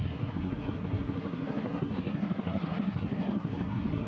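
A steady low hum with a fast, rough buzz and faint background murmur, the open line of a launch-commentary audio feed between calls.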